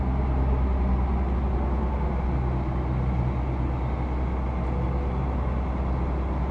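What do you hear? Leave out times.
Heavy diesel engine of a mobile crane running steadily under load as it hoists a bus.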